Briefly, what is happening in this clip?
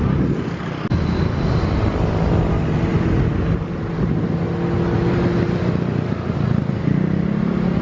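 Steady outdoor engine noise: motor traffic passing on a nearby road, its pitch swelling and fading as vehicles go by, mixed with distant aircraft engine noise.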